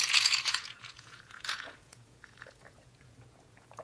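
Ice cubes stirred with a straw in a glass mason jar of iced chai: a short crunching rattle in the first second, then a few faint clinks.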